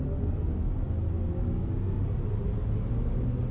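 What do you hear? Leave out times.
BMW electric car accelerating hard from about 100 to 200 km/h: motor whine made of several tones rising slowly in pitch over a loud, steady rumble of road and wind.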